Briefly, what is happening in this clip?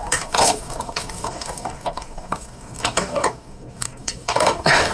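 Sizzix Big Shot die-cutting machine being hand-cranked, the clear plastic cutting plates and magnetic platform passing through the rollers with irregular clicks and knocks.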